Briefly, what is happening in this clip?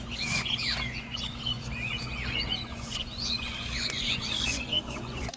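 Small birds chirping steadily, with scattered knocks and scrapes of a short-handled digging tool cutting into damp soil.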